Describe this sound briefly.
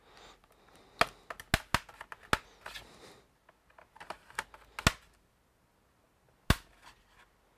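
Clips of a Lenovo ThinkPad T15 laptop's bottom cover snapping loose as the cover is pried off: a string of sharp, irregularly spaced clicks, with handling rustle between them.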